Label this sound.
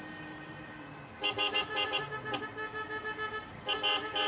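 car horn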